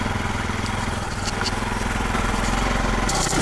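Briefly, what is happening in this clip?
Motorcycle engine running steadily while riding over a rough dirt road, with noisy rush from the ride.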